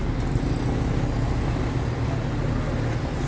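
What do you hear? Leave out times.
Steady low rumble of motor-vehicle engines.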